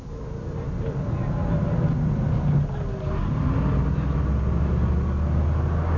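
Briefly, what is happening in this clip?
School bus engine and road noise droning inside the moving bus's cabin, with passengers' voices talking over it.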